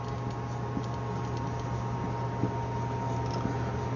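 Felt-tip marker squeaking and scratching across a paper flip-chart pad as a word is written in short strokes, over a steady low electrical hum.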